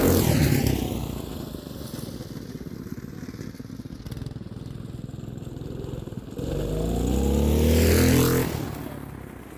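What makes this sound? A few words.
go-kart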